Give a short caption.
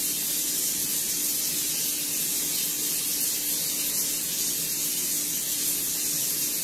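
A few faint clicks over near silence.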